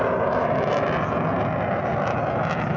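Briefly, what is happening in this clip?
Saab Gripen fighter jet making a fast pass.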